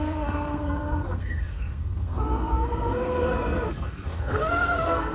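Electric motor and gears of a scale RC crawler truck whining as it drives, the pitch falling away twice, about one and a half and four seconds in, then climbing back as the throttle is applied again.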